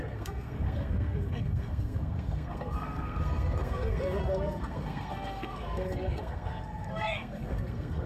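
Distant voices and calls from softball players and spectators, over a low steady rumble.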